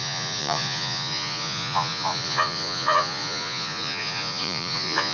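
Silkie chicken giving short, soft clucks, scattered through in ones and twos with the loudest near the middle, over a steady background hum.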